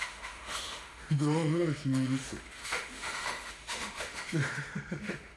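A puppy eating from a metal food bowl, the bowl clinking and rattling under its nose and teeth over and over. About a second in, a short wavering voice sounds for about a second.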